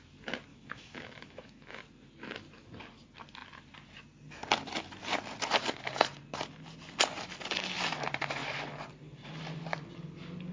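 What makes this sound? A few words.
cornstarch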